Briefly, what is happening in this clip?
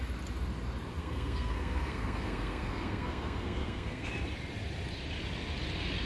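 Steady outdoor background noise.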